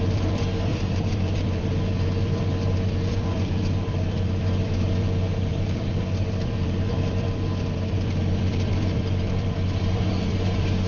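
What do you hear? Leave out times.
John Deere 8320 tractor's six-cylinder diesel running steadily under load while pulling a disc harrow, heard from inside the cab.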